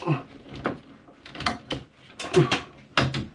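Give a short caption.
Repeated irregular clicks, knocks and scrapes of a flat class II panel ceiling light fitting being pushed and worked onto its ceiling mounting bracket.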